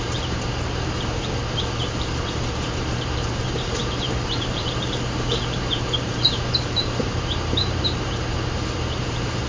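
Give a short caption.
Baby chicks peeping.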